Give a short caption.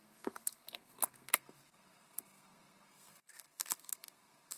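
Small items and packaging being handled and unpacked.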